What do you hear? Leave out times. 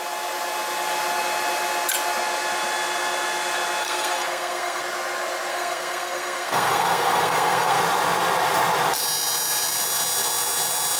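AC TIG welding arc on aluminum buzzing steadily, its tone shifting a few times.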